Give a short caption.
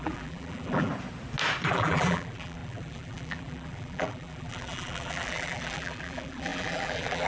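Rotary cutter running through fiberglass cloth on an MDF board, with the paper pattern and tools being handled: a string of short scrapes and knocks.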